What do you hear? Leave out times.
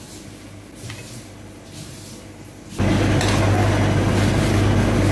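A metal spoon clicks faintly against a steel pot of boiling shrimp a few times.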